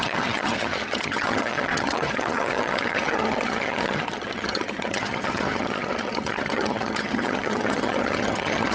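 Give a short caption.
Mountain bike riding over a dirt trail: tyres on the dirt and the bike rattling, with frequent metallic clicks and knocks throughout.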